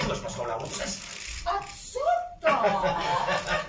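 People's voices with chuckling and laughter, unworded vocal sounds rather than clear speech.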